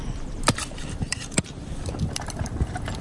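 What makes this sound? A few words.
wood fire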